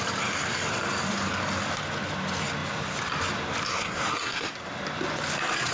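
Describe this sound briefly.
Small toy gravity truck with plastic wheels handled and pushed by hand across a tiled floor: irregular scratchy rubbing and rattling from its wheels and frame, with several short louder scrapes.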